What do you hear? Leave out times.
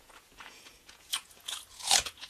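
Close-miked eating: a man chewing rice and curry eaten by hand, with many sharp mouth clicks and wet smacks and some crunchy bites, while his fingers mix rice on a steel plate.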